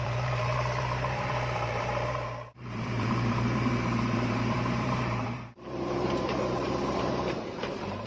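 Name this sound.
engine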